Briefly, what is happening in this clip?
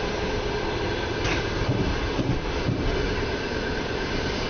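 ET2M electric multiple unit running, heard from inside the carriage at the doors.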